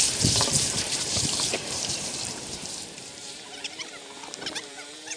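Water from a watering can's rose pattering onto loose soil, a steady hiss that fades away about two seconds in. After that a faint wavering, whining pitched sound comes in.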